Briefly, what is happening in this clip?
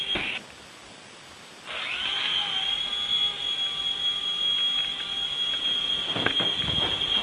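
Mini remote-control helicopter's small electric motor and rotors in flight, a steady high-pitched whine.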